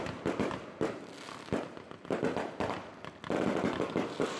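Fireworks going off: a rapid, irregular series of sharp bangs with crackling between them.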